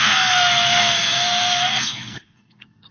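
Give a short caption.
Delta Cruzer sliding miter saw running and cutting through a wooden board, a steady motor whine over the noise of the blade in the wood.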